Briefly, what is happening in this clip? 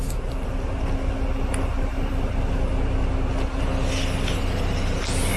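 Bus engine and road rumble heard from inside the cabin as the bus drives along.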